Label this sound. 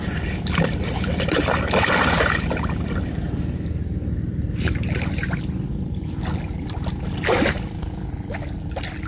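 water splashing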